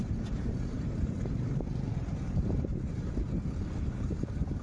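Motor vehicles running at close range: a steady, dense low engine rumble that cuts in abruptly at the start.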